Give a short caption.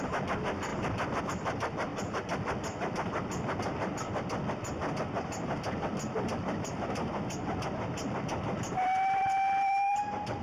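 Steam-hauled heritage train running, heard from an open carriage window: a steady, loud rumble with an even, rhythmic beat.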